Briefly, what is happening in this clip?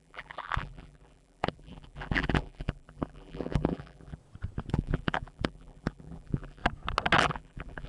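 Handling noise on an action camera: irregular scraping and rubbing against its microphone, with many sharp clicks and knocks as it is handled and carried.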